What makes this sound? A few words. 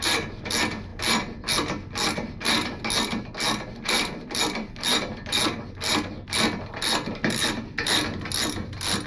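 ratchet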